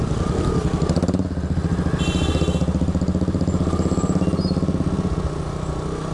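Motorcycle engine running with a rapid low throb as the bike rides along, heard from the rider's seat, with a brief high-pitched beep about two and a half seconds in.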